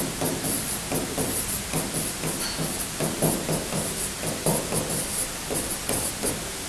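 Handwriting on a board: a run of short, faint pen strokes as a word is written out, stopping about a second before the end.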